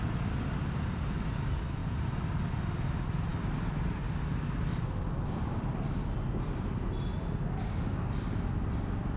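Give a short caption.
Busy city road traffic: a steady low rumble of engines and tyres, with a few short horn toots.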